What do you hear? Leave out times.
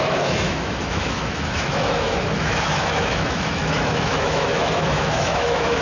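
Freight train of tank wagons hauled by an ET22 electric locomotive starting off from a stop: a steady rolling rumble with repeated knocks and clacks of the wheels over rail joints and points as the wagons roll past slowly.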